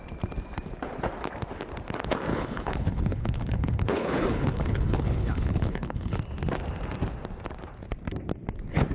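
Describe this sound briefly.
New Year's Eve fireworks: a 30 mm single-shot shell tube fired with a red burst, against a continuous din of other fireworks going off.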